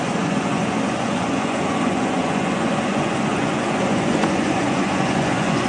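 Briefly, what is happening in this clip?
2014 Chevrolet Silverado 1500 4x4 pickup idling steadily.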